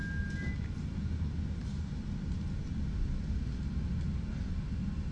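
CTA Red Line rapid-transit train pulling out of a station on elevated track, heard from inside the car: a steady low rumble of wheels on rails. Over it, a high electric whine steps between two pitches and stops about half a second in.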